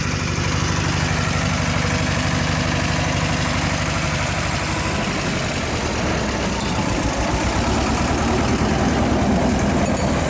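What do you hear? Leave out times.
Vladimir T-25 tractor's two-cylinder air-cooled diesel running steadily under load, pulling a manure spreader.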